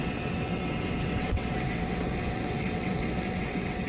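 Dental lab rotary handpiece running steadily, a cone-shaped diamond polisher spinning against a zirconia crown: an even hum of noise with a few steady tones. A single short, low thump about one and a half seconds in.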